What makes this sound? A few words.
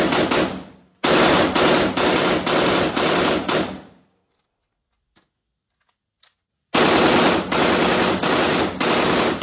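rifle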